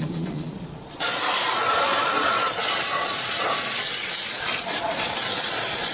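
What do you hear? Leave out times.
Garden hose spray nozzle jetting water onto a garden tractor's engine to wash off caked-on grime.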